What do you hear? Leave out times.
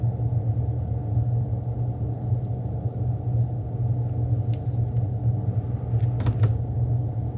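Steady low motor drone from the workshop.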